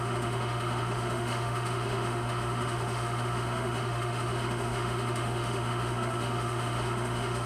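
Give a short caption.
Steady mechanical hum of an air-conditioning unit running, with a strong deep drone and several steady higher tones that hold constant throughout.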